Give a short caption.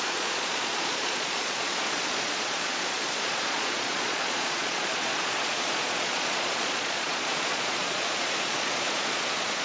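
Muddy floodwater of a river swollen by a flood, pouring over a low concrete weir and rushing through the rapids below: a loud, steady rush of water with no breaks.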